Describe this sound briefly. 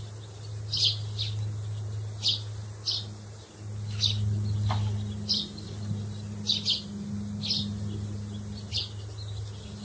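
House sparrows chirping.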